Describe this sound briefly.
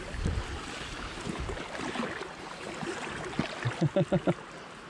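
Steady rush of creek water.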